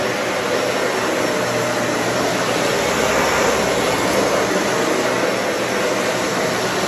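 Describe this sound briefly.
Dyson Ball Animal 2 upright vacuum cleaner running steadily while it is pushed back and forth over carpet.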